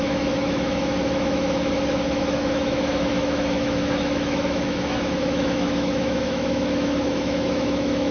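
Farm tractor's diesel engine running at a steady pitch as the tractor drives in reverse.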